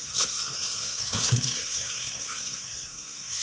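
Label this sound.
water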